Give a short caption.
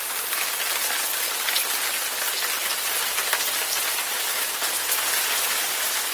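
Steady rain falling on leafy vegetation.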